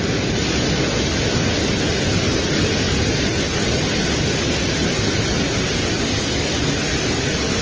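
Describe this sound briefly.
Large waterfall rushing steadily: a dense, even noise of falling water and spray.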